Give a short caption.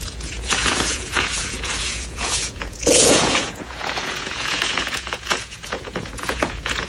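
Dyed gym chalk powder and crumbled pasted chalk being crushed and swept by hand: a soft, gritty crunching and rustling.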